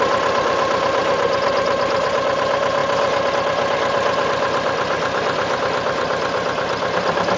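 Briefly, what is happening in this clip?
AUSA 200 RMR minidumper's engine idling steadily.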